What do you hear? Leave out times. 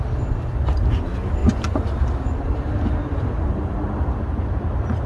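Handling noise from a network cable and its plug being worked through a hole in a boat's rod locker: scattered light clicks and rattles.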